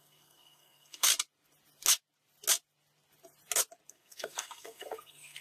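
Wide clear packing tape pulled off its roll in four short, loud rips, followed by softer rustling as the tape is pressed and smoothed onto a paper sheet.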